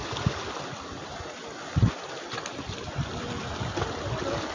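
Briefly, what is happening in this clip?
Small sea waves washing against a rocky breakwater, with wind buffeting the microphone.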